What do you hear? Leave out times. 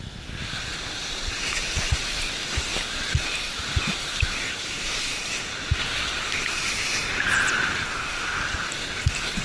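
Sea surf and foaming whitewater rushing close around the microphone, choppy and wind-blown.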